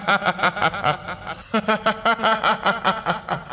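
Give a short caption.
A kuntilanak ghost laugh.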